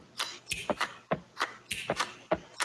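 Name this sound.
clicks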